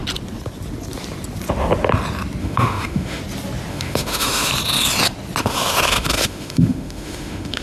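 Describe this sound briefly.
Metal plaster spatula scraping thick wet dental plaster from a flexible mixing bowl into a small cup, with a series of short scrapes and clicks.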